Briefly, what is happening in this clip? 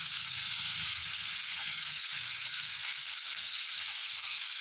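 Sliced calabresa sausage and onion frying in a pan, a steady sizzle, stirred now and then with a spatula.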